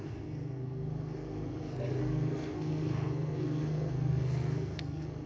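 A motor running steadily with a low hum. Near the end come two light clicks, like a metal spoon knocking against a ceramic bowl.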